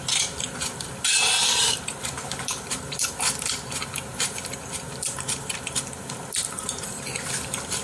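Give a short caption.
A spoon scraping and clinking against a bowl of porridge as it is eaten.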